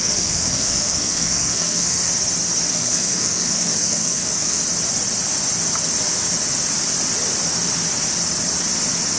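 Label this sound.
insects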